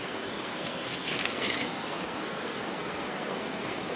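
Low, steady background hiss with a few faint light clicks.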